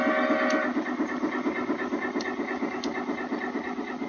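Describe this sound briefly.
Sound unit of a running G-scale model steam locomotive.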